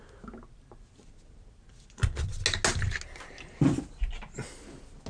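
Handling sounds: faint rustling, then a quick cluster of sharp clicks and knocks about two seconds in and another knock about a second later. They come from the plastic bottle of rubbing alcohol and the folding knife being handled.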